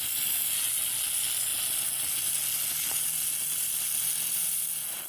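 Ground bloom flower firework burning on concrete, spinning and spraying sparks with a loud, steady hiss. The hiss starts suddenly as the fuse lights the charge and dies away near the end as it burns out.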